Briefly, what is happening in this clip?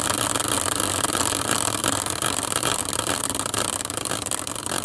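Hand-spun caster wheel on a metal bracket, spinning down: a rapid, continuous clatter that grows gradually quieter as the wheel slows.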